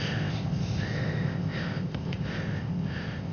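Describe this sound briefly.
Scattered sharp metal clicks of a lead clip and harness being fastened on a dog.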